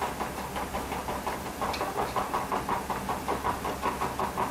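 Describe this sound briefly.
Chef's knife mincing garlic on a wooden cutting board.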